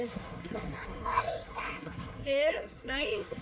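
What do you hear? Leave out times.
High-pitched cries of "oh!" and laughter.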